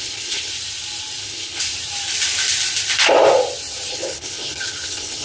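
Food sizzling steadily in a pan on a gas stove with its lid lifted off, steam escaping. About three seconds in there is a louder, sudden clatter.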